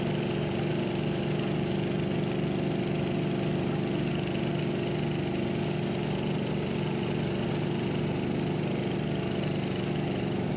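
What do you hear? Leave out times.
A small engine running steadily at a constant speed, with an even, unchanging drone.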